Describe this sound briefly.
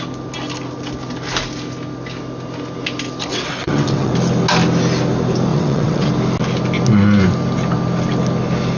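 Wet chewing and small mouth clicks of a man eating a Nashville hot fried chicken sandwich.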